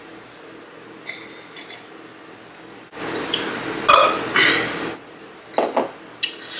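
A person burps with the mouth open after a sip of drink, about two and a half seconds in, with a sharp click at its loudest point. A few small mouth sounds follow, then a long breathy exhale near the end.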